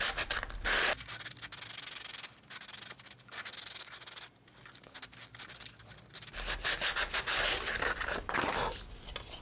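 Hand sanding: a small model-rocket fairing rubbed back and forth in quick strokes on sandpaper wrapped around a nose cone, shaping it to the cone's curve. The strokes are softer through the middle and grow louder for a couple of seconds near the end.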